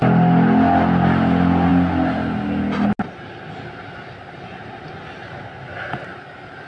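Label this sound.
spoon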